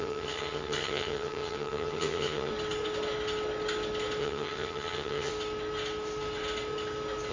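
Steady hum of running equipment in a water-heater mechanical room: an even background noise with a clear, unchanging tone held through it.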